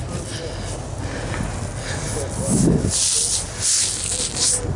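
Two-stroke snocross race sled idling with a low steady rumble. From about two seconds in come several short bursts of hiss.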